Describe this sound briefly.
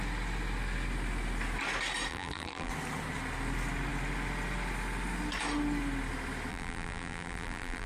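Komatsu PC30 mini excavator's diesel engine running steadily under work, with sharp metallic clanks from the bucket and linkage.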